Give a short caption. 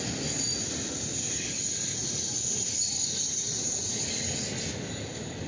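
Double-stack intermodal well cars rolling steadily past on curved track: a continuous rumble and clatter of steel wheels on the rails, with some high-pitched squeal from the wheel flanges.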